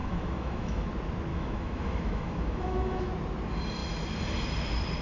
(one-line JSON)
{"title": "neoscenes: corner of George Street", "date": "2009-11-10 14:13:00", "latitude": "-33.86", "longitude": "151.21", "altitude": "40", "timezone": "Australia/NSW"}